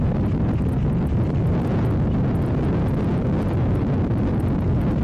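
Loud, steady wind buffeting the microphone in the strong winds near a tornado-producing storm.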